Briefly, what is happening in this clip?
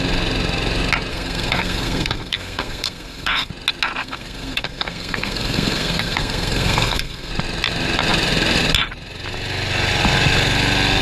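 Petrol lawn mower engine running steadily while mowing.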